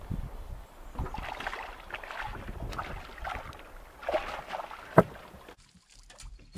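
Water splashing as a hooked fish thrashes at the surface beside a boat and is scooped into a landing net. A single sharp knock comes about four and a half seconds in, followed by a few softer thuds as the net is handled in the boat.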